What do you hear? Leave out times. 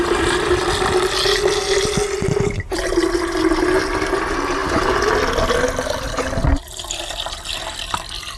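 Water poured from a bucket into a plastic drum, splashing steadily, with a low tone in the splash that rises slowly in pitch as the drum fills.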